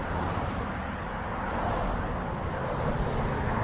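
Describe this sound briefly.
A motor vehicle running, with engine and road noise.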